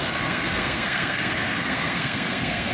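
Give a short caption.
Sea surf breaking and washing up a pebble beach.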